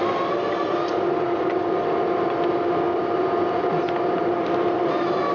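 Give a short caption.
A steady machine drone made of several held tones, one of them wavering slightly in pitch, with a few faint clicks.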